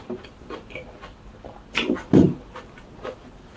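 Light scattered clicks with two knocks about one and a half seconds in, the second a dull thump and the loudest sound.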